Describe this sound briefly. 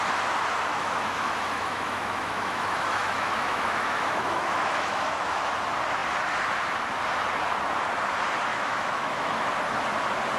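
Steady noise of multi-lane freeway traffic passing below, cars and trucks on the road.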